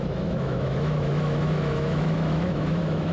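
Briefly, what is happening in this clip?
Dirt-track modified race car's V8 engine at racing speed, heard from inside the cockpit.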